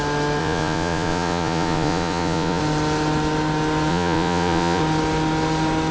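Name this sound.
scooter engine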